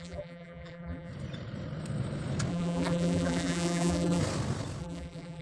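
A road vehicle passing by: its sound builds, peaks about three and a half seconds in, and fades away, over a steady low rumble.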